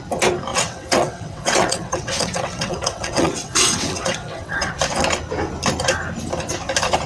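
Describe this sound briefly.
Domestic sewing machine stitching a seam through cotton cloth.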